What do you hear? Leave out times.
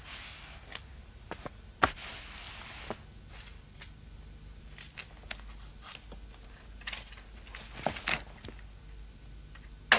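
Scattered sharp clicks and knocks with soft rustling as people settle into chairs at a meeting table, over a low steady hum.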